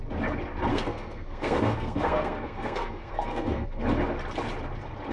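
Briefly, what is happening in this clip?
Wet clothes and a blanket being lifted and plunged by hand in a plastic basin of water: irregular sloshing and splashing, with water streaming off the raised fabric.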